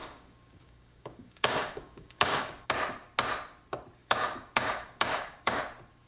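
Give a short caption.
Dead blow hammer whacking a driver to seat the final drive output shaft seal into the crankcase: about fifteen sharp whacks in quick, uneven succession.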